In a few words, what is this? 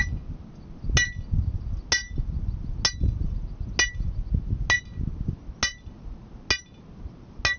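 hammer on drill rod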